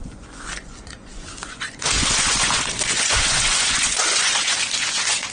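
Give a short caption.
Plastic shrink wrap being torn and crumpled off a sealed trading-card box.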